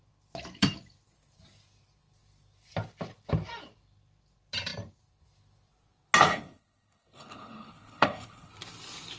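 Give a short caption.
A sushi roll being coated by hand in starch and panko breadcrumbs against glass and ceramic plates: a few separate pats and scrapes.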